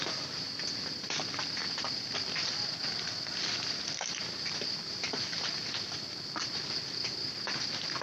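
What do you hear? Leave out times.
Footsteps crunching and rustling through dry leaf litter and undergrowth: scattered light crackles.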